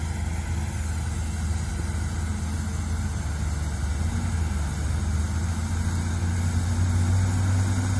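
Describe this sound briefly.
Claas Lexion combine harvester and a New Holland tractor pulling a grain trailer at work in the field: a steady diesel engine drone with a low hum.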